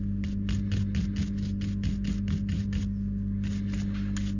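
A small stiff-bristled detailing brush scrubbing carbon deposits out of the ports of a MAP sensor, in quick strokes about six a second, with a short pause about three seconds in. A steady low hum runs underneath.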